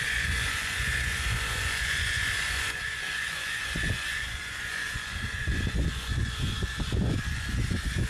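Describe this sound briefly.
WORX WG625 cordless power cleaner running with a steady high motor whine and the hiss of its water jet spraying onto the boat.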